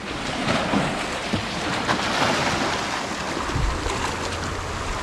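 Small sea waves washing over a rocky shore, with wind buffeting the microphone, heavier from about three and a half seconds in.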